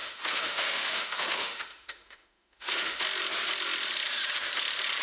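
Milwaukee M18 cordless impact wrench hammering on a swivel socket, loosening the 15 mm belt-tensioner bolt. It runs in two bursts, about two seconds and then about three seconds, with a short pause between.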